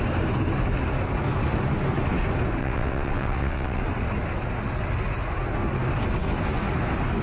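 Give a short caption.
Lightning Racer wooden roller coaster train running at speed on its wooden track, a loud steady rumble of wheels on the track mixed with wind rush over the ride-mounted microphone.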